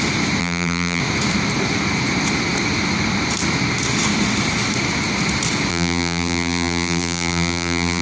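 Electric arc welding on a steel overhead-crane rail: the arc's steady crackling sizzle over a constant background drone.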